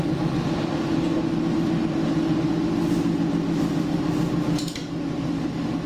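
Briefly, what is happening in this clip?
Diesel limited express train running at speed: a steady engine drone over the rumble of wheels on rail, with a few sharp clicks along the way.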